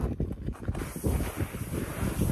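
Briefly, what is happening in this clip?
Wind buffeting the microphone.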